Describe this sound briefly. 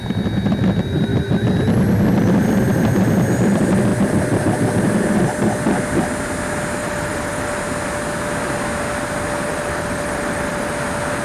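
Electric ducted fan of a Freewing L-39 model jet, heard from on board.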